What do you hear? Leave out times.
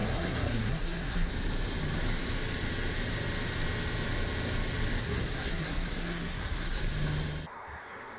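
Audi RS 4 Avant's twin-turbo V6 accelerating.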